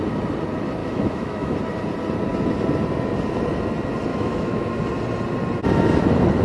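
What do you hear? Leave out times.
Motorcycle on the move.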